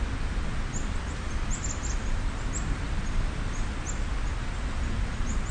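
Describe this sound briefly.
Steady background noise, a low rumble with a hiss above it, and scattered faint high-pitched chirps throughout, like outdoor ambience with small birds.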